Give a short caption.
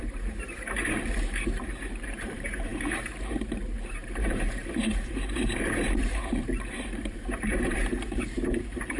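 Choppy river water slapping and splashing against the hull of a boat under way: irregular splashes over a steady low rumble.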